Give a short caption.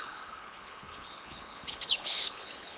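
Marsh tit calling: quick, high notes sweeping steeply down, each group ending in a short rasping note.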